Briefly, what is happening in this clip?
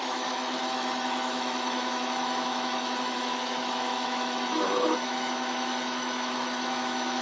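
A CNC router's spindle runs steadily while its small bit mills trace outlines into a copper-clad PCB, giving a constant motor whine.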